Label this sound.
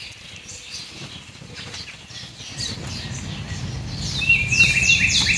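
bird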